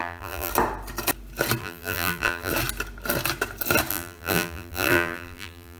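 Kitchen knife chopping walnuts on a bamboo cutting board: an irregular run of sharp knocks of the blade against the board, loudest right at the start and again about five seconds in, stopping just before the end.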